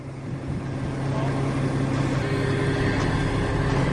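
Mobile crane's diesel engine running as it lifts the suspended propane tank, growing louder over the first two seconds and then holding steady.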